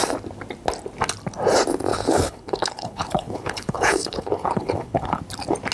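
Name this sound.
eating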